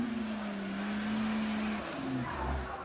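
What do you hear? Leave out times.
Lifted Jeep Wrangler's engine revving up and down over and over as it crawls over rough trail ground.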